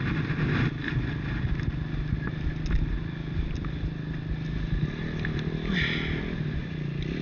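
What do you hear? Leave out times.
Dirt bike engine running at low, steady revs on a muddy trail, with knocks and thumps of the bike jolting over rough ground in the first part.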